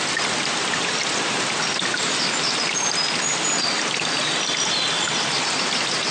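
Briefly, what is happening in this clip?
Field recording of water: many close drips and splashes over a steady rush of water.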